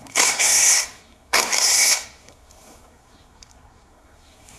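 Cordless power driver run twice in short bursts, each under a second, backing out the screws that hold a GY6 scooter engine's stator pickup coil.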